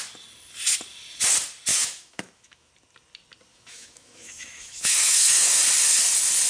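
Compressed-air blow gun hissing as it blows air into a Nissin rear brake master cylinder to clear a blockage in its tiny port: four short blasts in the first two seconds, a few light clicks, then one steady blast of nearly two seconds starting about five seconds in.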